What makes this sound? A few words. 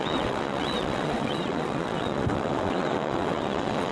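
ocean surf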